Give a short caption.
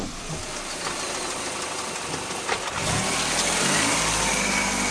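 Car engine cranked and started.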